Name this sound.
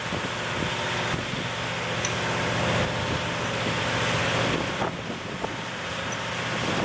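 machinery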